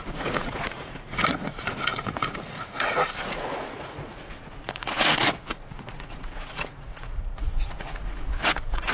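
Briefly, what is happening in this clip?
Handling and rustling of camping gear: canvas pack, straps and buckles.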